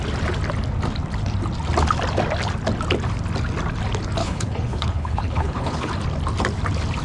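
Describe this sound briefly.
Kayak paddle strokes: the blades dipping into the water and dripping, in scattered splashes, over a steady low rumble of wind on the microphone.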